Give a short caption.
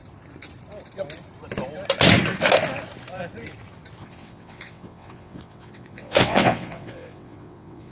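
Rattan swords hitting shields and armour in SCA heavy-weapons sparring: sharp cracks and clacks in short flurries of a few blows each.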